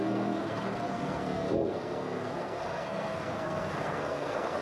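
Wind and road noise from riding an electric motorbike, with a steady pitched hum that fades out about two seconds in.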